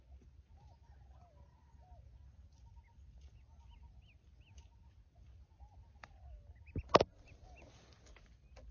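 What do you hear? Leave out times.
Pekin ducklings peeping.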